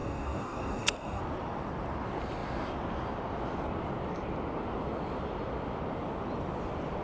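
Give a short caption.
Steady, even outdoor background noise.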